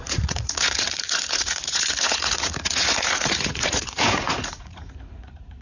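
Foil trading-card pack being torn open and its wrapper crinkled by hand, a dense crackling that starts about half a second in and stops about four and a half seconds in.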